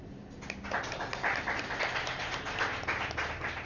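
Audience applauding: clapping that starts about a second in, builds, and dies away near the end.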